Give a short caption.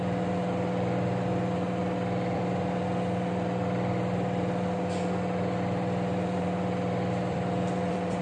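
Steady electrical hum made of a few level tones.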